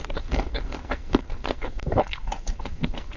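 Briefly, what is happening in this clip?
Close-miked biting and chewing of a coated ice cream bar: irregular crunching bites into its hard shell, with chewing between.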